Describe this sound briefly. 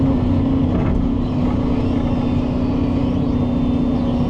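Doosan excavator's diesel engine and hydraulics running steadily under work with a strong hum.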